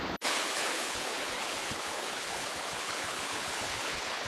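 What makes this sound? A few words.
rapids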